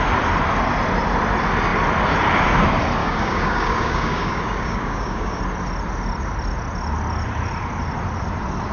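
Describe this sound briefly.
GEPRC CineLog35 FPV drone's motors and propellers whining at a distance. The pitch rises and falls as the throttle changes.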